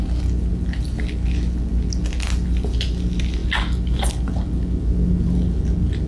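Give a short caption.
Close-miked mouth sounds of someone chewing soft star apple flesh.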